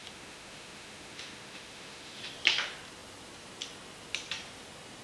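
Metal crutches tapping and clicking on a tiled floor during crutch walking: a scattering of short, sharp clicks, the loudest a little under three seconds in, with a quick pair about four and a half seconds in.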